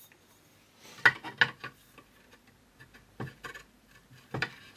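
Sharp clicks and knocks of the microscope stand's aluminium pillar being fitted into its metal clamp on the base: three close together about a second in, two more around three and a half seconds and a last one near the end.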